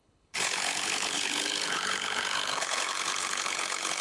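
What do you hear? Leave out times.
Cordless drill running under load, driving a fastener into a 2x4 board.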